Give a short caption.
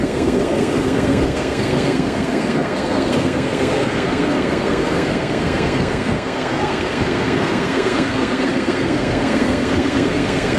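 A train running on the rails: a steady loud rolling noise.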